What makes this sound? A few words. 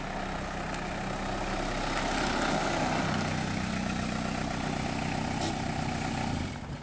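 car engine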